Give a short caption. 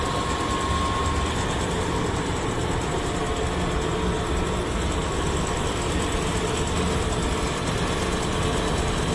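CNC notching machine running steadily as it cuts rows of slots into a steel cylinder: a dense mechanical drone with a constant whine.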